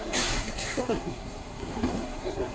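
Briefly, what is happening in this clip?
Running noise of a JR Central 313 series 2600 subseries electric multiple unit heard from on board.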